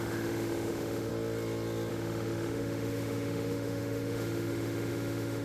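Portable high-pressure PCP air compressor running steadily, charging an air rifle toward its 160 bar set pressure. It gives a constant motor and pump hum made of evenly spaced tones, with no change in pitch.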